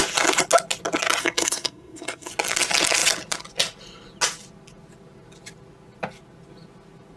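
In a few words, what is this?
foil wrapper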